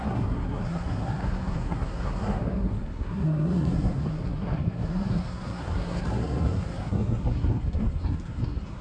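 Fishing boat's engine running steadily during longline hauling, a held hum twice for a couple of seconds, with scattered knocks from the deck.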